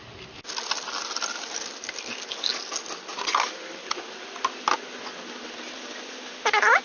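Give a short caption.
Coolant pouring from a jug through a funnel into a car's radiator filler neck.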